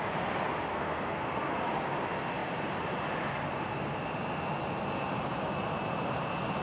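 McDonnell Douglas MD-11 trijet's engines heard from a distance as the airliner slows on its landing rollout: a steady rushing noise with a thin high whine that eases off a little in the second half.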